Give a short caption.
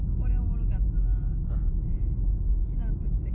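Car driving on an ordinary road, heard from inside the cabin: a steady low rumble of engine and tyre noise, with faint talk from the occupants now and then.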